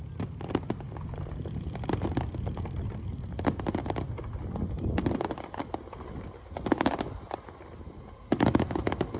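Aerial fireworks shells bursting, a string of irregular booms and crackles, with louder clusters of bursts about six and a half seconds in and near the end.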